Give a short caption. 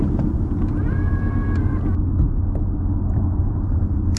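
Steady low rumble with a hum, from a boat's Minn Kota electric trolling motor running.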